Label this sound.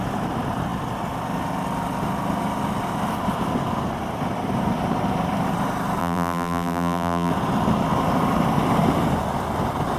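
motorcycle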